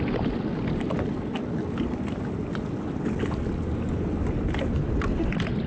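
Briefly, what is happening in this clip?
Small waves lapping and slapping irregularly against the hull of a small boat on choppy water, over a steady low rush of wind on the microphone.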